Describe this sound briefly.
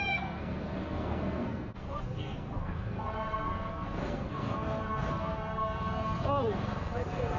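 Police siren over steady traffic and wind rumble.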